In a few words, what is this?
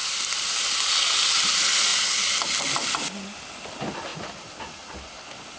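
frying pan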